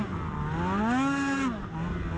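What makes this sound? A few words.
snowmobile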